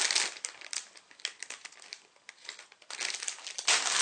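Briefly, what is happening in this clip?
Clear plastic bags of LEGO parts crinkling as they are handled, first a continuous rustle.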